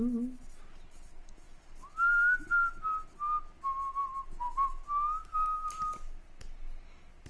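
A man hums a short note with a wavering pitch, then whistles a short tune for about four seconds, the notes stepping down and then back up.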